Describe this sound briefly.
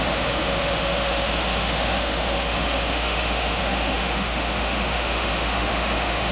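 Bucher Schörling truck-mounted street sweeper working: its engine and suction fan make a steady, unbroken running noise with a constant whine over a low hum, while the rotating side brush sweeps over block paving.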